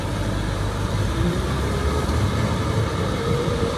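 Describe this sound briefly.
Kubota M6040SU tractor's diesel engine running steadily under load as its rear rotary tiller churns through wet rice-field mud.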